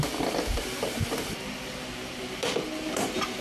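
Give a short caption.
Plastic fairing trim on a Suzuki Burgman Street 125 scooter being pried up with a plastic pry tool.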